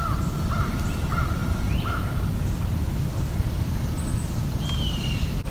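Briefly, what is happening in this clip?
Outdoor ambience of scattered bird calls over a steady low background rumble.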